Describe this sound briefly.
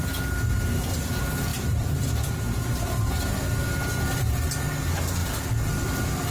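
Longline boat's hydraulic deck machinery running with a loud low drone and a thin steady whine, with frequent metallic clicks of longline hooks clattering on the hook rail.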